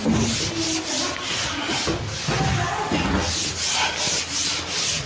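Cloth duster wiping chalk off a chalkboard in quick back-and-forth strokes: a soft, repeated rubbing hiss, several strokes a second.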